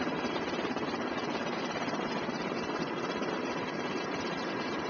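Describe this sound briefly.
Military helicopter heard from inside the cabin in flight.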